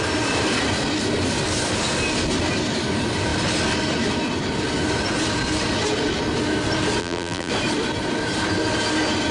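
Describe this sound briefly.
Tank cars of a long freight train rolling past close by, steel wheels clattering over the rail joints, with steady whining tones from the wheels running under the clatter.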